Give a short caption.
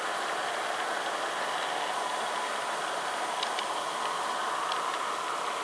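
Model train running on layout track, heard from a camera riding on the train: a steady rolling noise of small wheels on rail joined by motor hum.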